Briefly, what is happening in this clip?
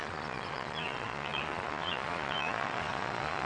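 Outdoor ambience.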